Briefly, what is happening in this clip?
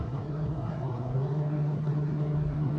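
Cabin noise inside a BMW X6 xDrive40d at autobahn speed: its twin-turbo diesel straight-six pulls steadily under a constant rumble of road and tyre noise. The engine note rises slowly and drops back several times.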